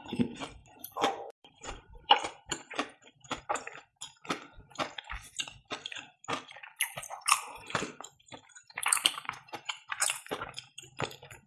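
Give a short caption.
Close-miked chewing of fried cheese, with wet mouth clicks and smacks throughout.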